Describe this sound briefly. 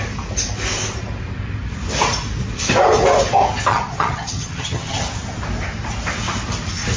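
Two American bully pit bulls play-fighting.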